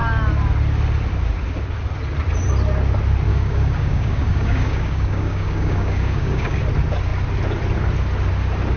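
A small passenger boat's engine running steadily, a low drone with the boat under way. A brief falling-pitched tone sounds right at the start.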